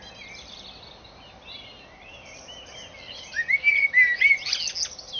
I spent the night in my van in this lay-by whilst out for a 3 day recording trip. I was woken by the birds around 4am so put my mic outside on a stand and lay back whilst the birds sang. Pearl MS-8 on a stand. Sound Devices MixPre 10T